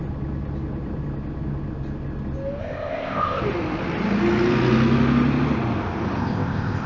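Mercedes-Benz O530 Citaro Ü bus with a ZF automatic gearbox: a steady diesel hum inside the passenger cabin, then, about two and a half seconds in, the bus heard from the roadside pulling away, its engine noise rising with gliding pitch and easing off near the end as it drives off.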